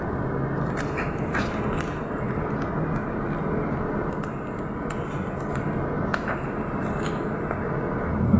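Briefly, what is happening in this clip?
Cabin noise inside a moving Trolza-5275.05 Optima trolleybus: a steady rumble of the ride with scattered clicks and rattles from the body and a faint low hum.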